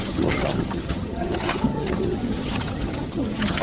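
Supermarket checkout bustle: other people's voices in the background, with plastic bags and groceries rustling and knocking as they are handled. Two short high beeps come in the first second.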